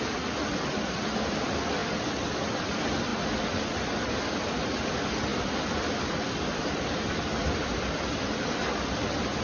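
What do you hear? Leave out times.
Very heavy rain pouring down steadily: a dense, even wash of downpour noise with no letup and no thunderclaps.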